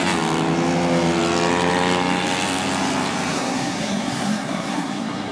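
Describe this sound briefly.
Small 70 cc racing motorcycles passing at speed, engines at high revs. Their pitch drops as the first bikes go by.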